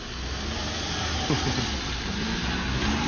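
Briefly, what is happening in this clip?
Motorcycle riding on a rough road with its engine running steadily under road and wind noise.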